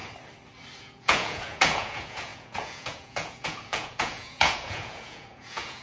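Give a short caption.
Boxing gloves punching a hanging heavy bag.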